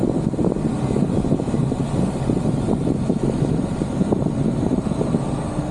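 Steady low rumble of a vehicle driving along a rutted dirt track, picked up by a camera mounted outside on its bonnet, with wind buffeting the microphone.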